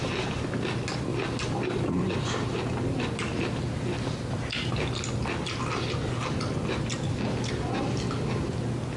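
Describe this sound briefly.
Mouth sounds of eating: chewing a cucumber slice, with many small crisp clicks and crackles.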